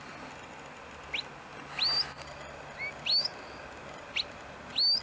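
Shepherd's whistle commands to a working sheepdog: three calls, each a short rising chirp followed by a longer, louder whistle that sweeps up and holds high.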